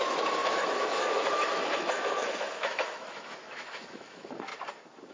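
Kōnan Railway 7000-series two-car electric train (cars 7034 and 7033) passing close by, its running noise joined by a steady high whine that rises slightly in pitch and stops about two and a half seconds in. Wheels click over rail joints as the sound fades away with the train moving off.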